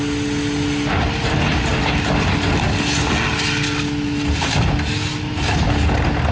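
Garbage truck engine running steadily with a hydraulic hum while a rear-loader's cart tipper lifts and empties a wheeled trash cart into the hopper. Trash and the cart clatter irregularly as it tips, with heavy bangs near the end as the cart is knocked out at the top of the dump.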